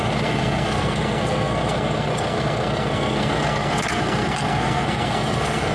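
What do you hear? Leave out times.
Manitou telehandler's diesel engine idling steadily, with a few faint clicks and knocks.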